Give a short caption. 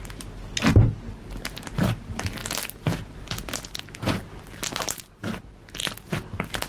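Fluffy slime being squeezed, poked and stretched by fingers, giving irregular clicks, crackles and crunches.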